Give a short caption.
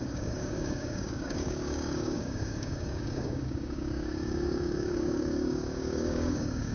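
Yamaha Serow 225's air-cooled single-cylinder four-stroke engine under changing throttle on a dirt bike.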